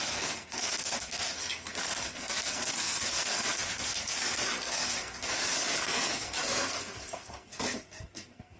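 Plastic bag crinkling and rustling as it is pulled off a shotgun, with a few light knocks near the end as the bare gun is handled.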